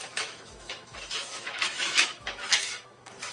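A sheet of paper being handled and folded: a run of short rustling, crinkling bursts, some sharper than others.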